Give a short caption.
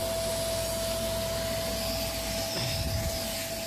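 Vacuum cleaner running steadily, sucking through a length of hose fed into a car's fuel tank.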